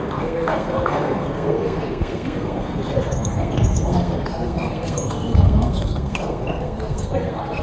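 Table tennis rally in a busy hall: a celluloid ball clicks sharply off the bats and table over a steady murmur of voices, with short high squeaks from the players' shoes on the floor. A heavy thump comes about five and a half seconds in.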